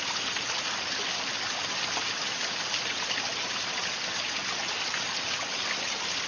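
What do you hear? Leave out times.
A stream running over rocks: a steady, unchanging rush of water with fine splashing.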